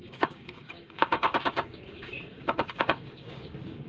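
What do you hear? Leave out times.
A broad-bladed kitchen knife chopping a red onion on a wooden cutting board. It comes in several quick bursts of sharp knocks, up to about seven in a row, with single strokes between the bursts.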